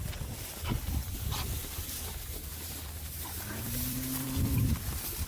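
A cow mooing once about three and a half seconds in: a single low call of just over a second that drops in pitch as it ends.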